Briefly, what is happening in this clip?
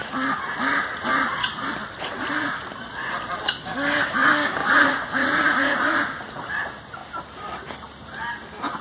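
Farm poultry calling in repeated runs of short calls, several runs one after another.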